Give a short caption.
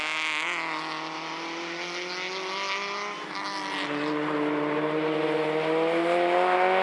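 Citroën Saxo race car's four-cylinder engine running hard on track.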